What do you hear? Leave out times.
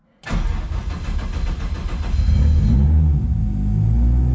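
Toyota 1JZ-GTE engine in a Nissan S13 being started.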